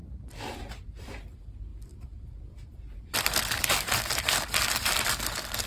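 Plastic zip-lock bag crinkling as it is handled by hand, starting abruptly about halfway through after a few faint rustles.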